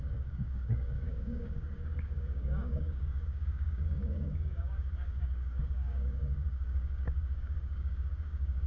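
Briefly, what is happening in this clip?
Steady low rumble of a catamaran under way, with wind and water noise on a hull-mounted camera.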